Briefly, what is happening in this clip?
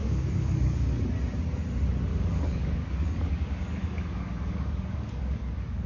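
Steady low rumble of road traffic.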